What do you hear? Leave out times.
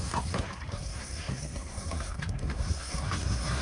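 Fishing reel being wound in against a hooked fish on a bent jigging rod, its gears giving a light mechanical whirr with scattered clicks, over a steady low rumble of wind and water.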